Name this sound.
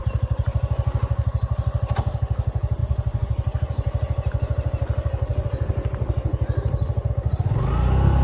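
motorcycle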